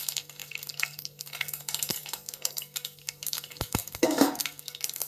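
Mustard seeds spluttering in hot oil in a nonstick pan: a dense, irregular run of sharp pops and crackles over a light sizzle, the sign that the tempering oil is hot and the seeds are spluttering well.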